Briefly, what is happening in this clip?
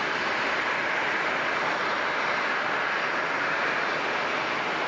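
Airliner jet engines running.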